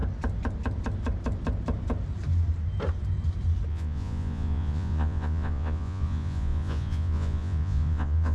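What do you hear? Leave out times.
A cleaver chopping a vegetable and cooked meat on a thick round wooden chopping board.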